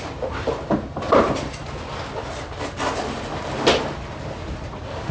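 Two sharp knocks over quiet room noise, the first and louder about a second in, the second about three and a half seconds in.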